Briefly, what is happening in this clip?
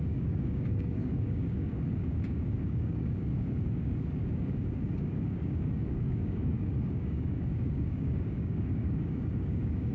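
Airbus A320 cabin noise on descent to land: a steady low rumble of the engines and airflow, with a faint steady hum held above it.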